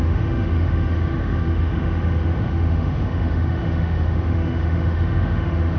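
Airbus A319's CFM56 turbofan engines running at high power during the initial climb, heard from a cabin window seat over the wing. A steady deep rumble carries the buzzsaw tone of the engine fan as a chord of many steady tones.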